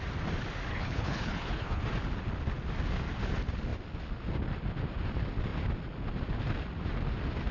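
Steady wind rush buffeting the microphone of a camera on a Kawasaki Ninja 250SE motorcycle at road speed, with the bike's engine running underneath.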